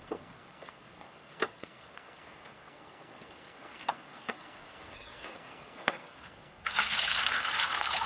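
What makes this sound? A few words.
water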